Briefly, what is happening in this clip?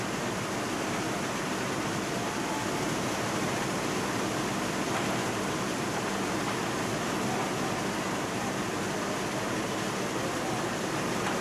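Fire hose nozzle flowing water onto a burning wooden building: a loud, steady rushing hiss of the stream, with a low steady hum underneath.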